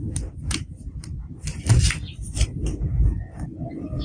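Handling of a shrink-wrapped vinyl LP and its cardboard box: faint, scattered clicks and crinkles of plastic wrap and card, with one louder tap about two seconds in.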